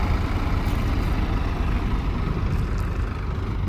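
Farm tractor's diesel engine running steadily with a deep rumble as it pulls a fully loaded trolley past.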